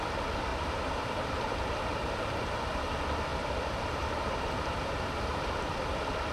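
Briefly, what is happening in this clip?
Creek water spilling over low rock ledges in small cascades: a steady, even rush that does not change.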